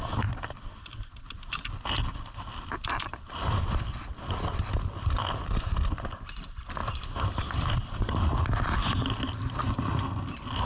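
Irregular knocks, clicks and scuffs of a player moving and handling gear right against a body-worn camera, over a constant low rumble on the microphone.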